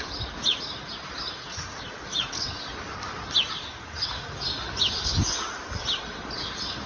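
Small birds chirping over and over in short, high calls, several overlapping, over a low outdoor rumble. A single low thump about halfway through.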